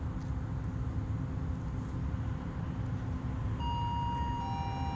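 PKP Cargo ET22 electric locomotive running light into the station, a steady low rumble. About two-thirds of the way through, a station public-address chime sounds three descending notes that ring on over it; the chime is the loudest sound.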